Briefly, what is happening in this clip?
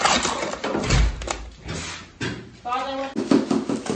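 Wet fiber-reinforced concrete mix being scooped, packed and scraped into plastic beehive molds: scattered knocks and scrapes, with indistinct voices.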